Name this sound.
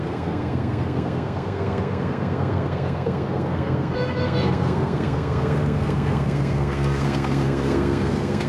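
boat engine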